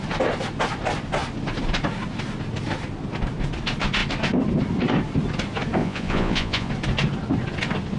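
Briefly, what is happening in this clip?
Irregular household clatter: clicks, knocks and bumps of objects being handled and set down.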